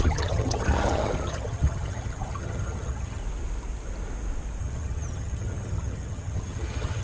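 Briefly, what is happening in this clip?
Kayak paddling: the paddle blades dip into the water stroke after stroke with irregular small splashes and drips.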